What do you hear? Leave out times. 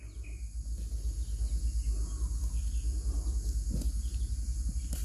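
Field ambience: a steady low rumble with birds chirping now and then and a few sharp ticks.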